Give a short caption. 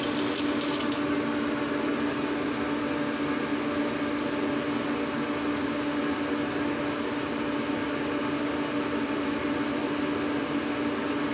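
Gold Dollar 66 straight razor scraping through lathered stubble in short strokes.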